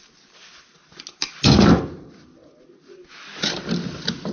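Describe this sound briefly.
Wire strippers cutting and stripping small control wires: faint snips, clicks and scrapes of the tool on the wire.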